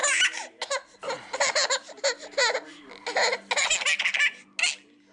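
A baby laughing in a string of bursts, each a quick run of laughs with short breaks between, falling quiet near the end.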